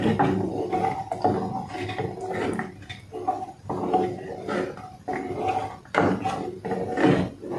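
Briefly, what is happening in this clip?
Plastic spoon stirring milk in an aluminium pressure cooker, scraping and knocking against the pot in repeated, irregular strokes as the liquid sloshes.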